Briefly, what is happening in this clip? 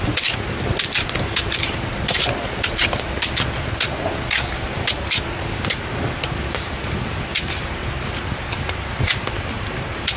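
A machete cutting pieces off a fibrous white plant stalk over a cooking pot. The cuts are sharp and irregular.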